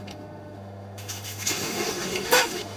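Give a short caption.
A steady low electrical hum with its overtones, broken by several short noisy bursts.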